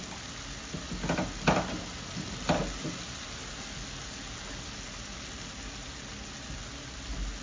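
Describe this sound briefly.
Eggs, mushrooms and tomatoes frying in a pan with a steady sizzle, broken by a few short knocks and clatters.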